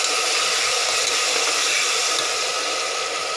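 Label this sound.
frying food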